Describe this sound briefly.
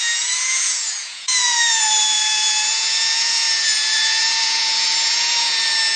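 Electric wood router running at high speed and cutting into a pine beam: a steady high whine whose pitch dips slightly as the bit bites. It stops and restarts a few times.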